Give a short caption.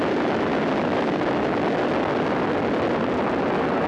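Yamaha R1 superbike's inline-four engine at racing speed on a track lap, mixed with heavy wind rush over the camera microphone.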